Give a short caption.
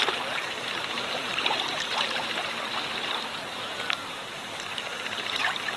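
Shallow sea water lapping and splashing close to the microphone at water level.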